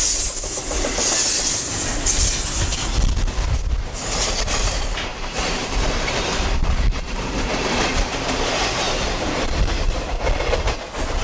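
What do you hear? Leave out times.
Loaded double-stack container well cars of a freight train rolling past close by: a loud, steady rumble of steel wheels on rail, with repeated clicks as the wheels pass over the track.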